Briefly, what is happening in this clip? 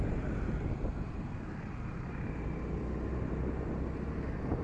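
Motor scooter riding along a road: wind rushing over the microphone and the scooter's engine running steadily, with the noise of surrounding traffic.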